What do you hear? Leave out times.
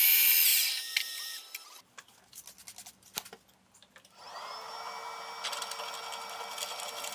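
Sieg X2.7L mini mill spindle running at speed with a high-pitched whine while drilling a small hole in 4140 steel.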